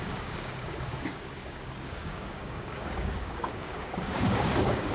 East Pier, Whitby, UK - Gurgling under the slip way ...
Gurgling under the slip way ... East Pier Whitby ... open lavalier mics clipped to sandwich box ... almost flat calm sea ... overcast ...